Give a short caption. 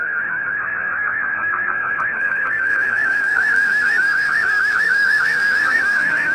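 Shortwave radio reproducing an MFSK picture transmission (a colour image sent by fldigi): a high tone warbling rapidly up and down in an even, repeating pattern as the picture's lines come through, over light static.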